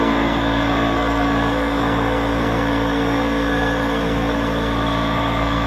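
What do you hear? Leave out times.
Shop air compressor running with a steady, even drone.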